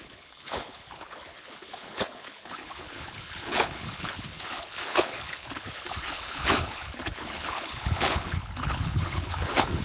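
Muddy canal water being bailed out by hand with a bucket, a splashing throw about every second and a half as each scoopful is dumped.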